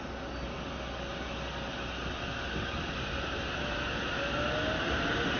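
A limited-express electric train pulls away from the platform, its running noise growing louder as the cars pass. From about four seconds in, a motor whine rises in pitch as the train gathers speed.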